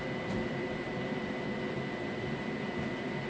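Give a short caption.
Steady hum inside a moving tram car, with a thin steady high whine from its electrical equipment, as the tram runs slowly. A couple of faint clicks sound about a third and half way through.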